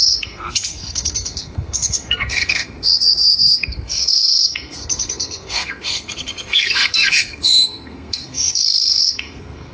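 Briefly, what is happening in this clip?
Caged cucak songbirds (cucak jenggot, cucak cungkok and cucak keling) singing: loud, high-pitched whistled phrases and chirps in short runs with brief pauses between them.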